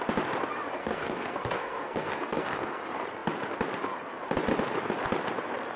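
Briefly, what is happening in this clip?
Aerial fireworks display.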